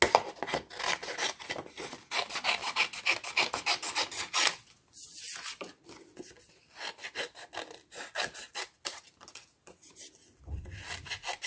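Scissors snipping through cardstock, runs of quick crisp cuts broken by short pauses.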